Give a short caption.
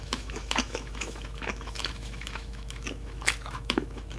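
Close-miked eating of a boiled giant lobster: biting and chewing the claw meat, with scattered sharp cracks and clicks from the shell being handled, over a faint steady hum.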